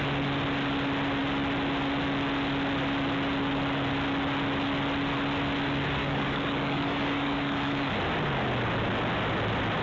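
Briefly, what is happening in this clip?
RC airplane's 1400kv brushless outrunner motor and propeller heard from an onboard camera, humming at a steady pitch over heavy wind rush.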